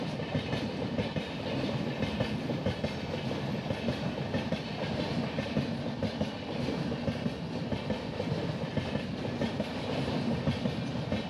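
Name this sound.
passenger train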